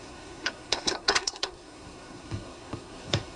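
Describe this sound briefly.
Turntable tonearm being handled and its stylus set down on a spinning 7-inch single: scattered clicks and taps.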